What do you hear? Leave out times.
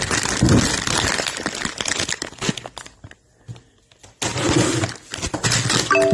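Low-density polyethylene plastic bag crinkling and rustling as it is handled, in two spells with a short pause between.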